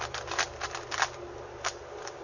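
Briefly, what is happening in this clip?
Plastic 3×3 speed cube being turned by hand.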